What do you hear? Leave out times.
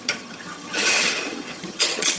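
Small 3D-printed plastic clamp parts clicking and knocking as they are handled, set down on a table and fitted together, with occasional rubbing of plastic on plastic.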